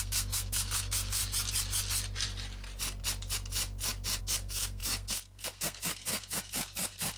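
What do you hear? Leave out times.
Sandpaper being rubbed by hand over a plastic toy cement-mixer drum.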